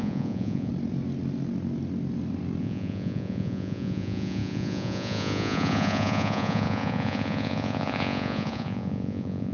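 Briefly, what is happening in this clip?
Racing go-kart engines running at high revs as the karts lap the track, a steady buzzing drone that swells several times as karts come past close and fades as they move away.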